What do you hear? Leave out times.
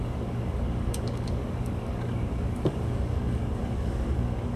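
A steady low mechanical hum.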